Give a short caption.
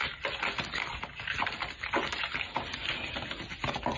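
Soap-lathered hands rubbing and scrubbing together, a faint, irregular wet crackling of foam between palms and fingers.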